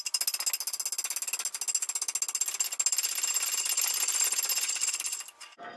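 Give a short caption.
About a dozen sharp hammer blows on steel.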